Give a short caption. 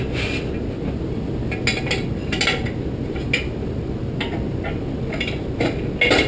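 Scattered small metal clinks and taps as a Tecumseh HM80 engine's muffler and its anti-seize-coated bolts are handled and fitted onto the exhaust port.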